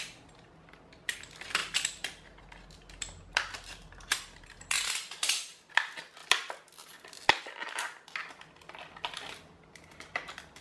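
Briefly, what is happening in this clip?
Clear plastic blister pack being bent, crinkled and pried open by hand: irregular crackling and snapping of stiff plastic.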